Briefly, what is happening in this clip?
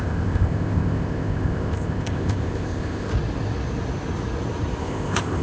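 Steady low rumble and hiss inside a parked car's cabin with the engine idling and the sunroof open.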